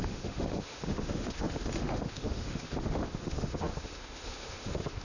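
Wind buffeting the microphone in irregular gusts while riding a bicycle, over the low rumble of the ride.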